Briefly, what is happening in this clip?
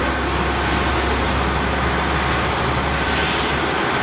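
Steady jet airliner noise around a Boeing 767-300 at pushback: an even low rumble with a faint high whine.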